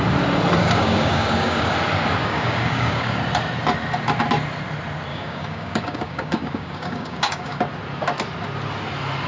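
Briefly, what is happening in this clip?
Steady rumble of vehicle engines running.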